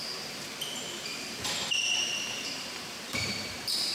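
Basketball shoes squeaking on the court in a string of short, high chirps during play. Sharp thumps come about two seconds in, the loudest moment, and twice more near the end.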